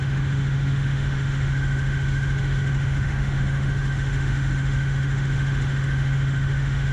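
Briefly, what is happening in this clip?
Helicopter engine and rotors in flight, heard inside the cabin as a loud, steady drone with a strong low hum.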